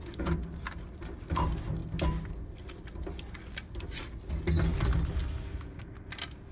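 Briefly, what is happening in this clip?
Steel chain clinking and rattling against a truck's steel disc wheel as it is worked by hand: an irregular run of sharp metallic clinks.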